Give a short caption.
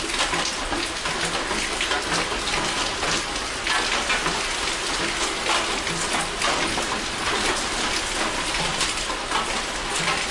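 Steady rain falling, with many individual drops pattering on a surface close by.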